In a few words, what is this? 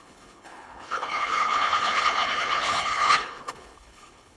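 drywall trowel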